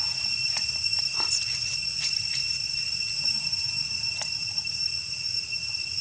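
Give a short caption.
Steady, high-pitched insect drone holding one shrill pitch, over a low rumble.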